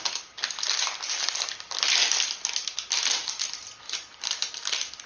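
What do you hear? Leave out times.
Foil HeroClix booster pack being torn open and crumpled by hand: a rapid, irregular string of sharp crinkling crackles.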